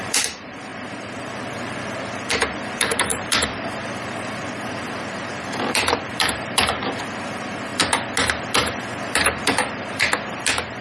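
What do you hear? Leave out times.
Keystrokes on a computer keyboard: single sharp clicks in short, uneven runs as a command is typed.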